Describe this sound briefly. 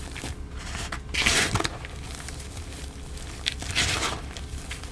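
Hands squeezing and crushing freshly dyed, still-damp gym chalk in a plastic bowl.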